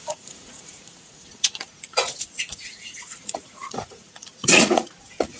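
Milk being poured from a carton into a glass of whipped coffee: a faint, soft pour with a few light ticks and rustles. One short, louder noisy rush comes about five seconds in.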